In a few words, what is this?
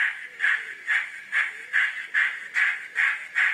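model locomotive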